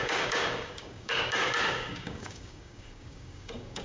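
Chisel being struck to split a glued-up square poplar blank apart along its joint: sharp knocks in quick groups of three, then a few lighter taps and a single knock near the end.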